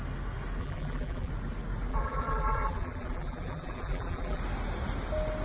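Steady rush of wind and heavy rain over a flooded street. A car horn honks once, briefly, about two and a half seconds in. Near the end a plain beeping tone starts repeating about once a second.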